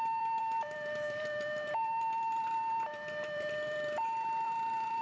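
Railway level-crossing warning alarm sounding with two tones, high then low, alternating about once a second: the signal that the barrier is down and a train is approaching.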